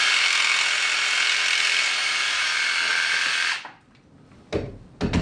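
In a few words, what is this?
drill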